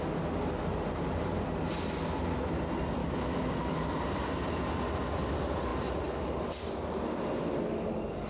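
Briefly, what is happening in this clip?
Freight train passing.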